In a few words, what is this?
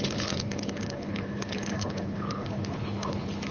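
plastic packaging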